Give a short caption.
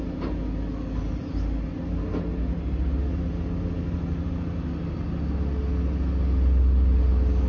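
Volvo FE 320 lorry's diesel engine running to drive the Hiab XDUO 128 crane's hydraulics as the crane is folded away.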